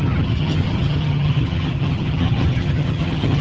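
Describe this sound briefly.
Small tourist train in motion, heard from on board: a loud, steady low rumble, with faint passenger voices in the background.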